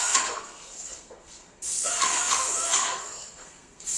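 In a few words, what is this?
paint sprayer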